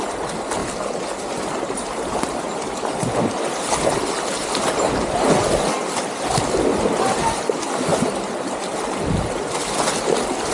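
Stream water running steadily, with scattered small gurgles and splashes.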